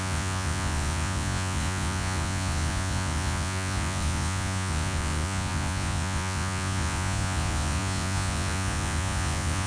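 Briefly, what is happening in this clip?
The 18.37 kW engine of an HF120W water well drilling rig running steadily at a constant speed, with a deep, even hum and a broad mechanical noise above it.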